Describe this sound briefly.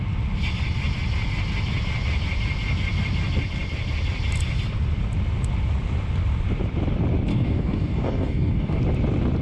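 Wind rushing over an action camera's microphone on a road bike ridden at race speed, a heavy low buffeting rumble.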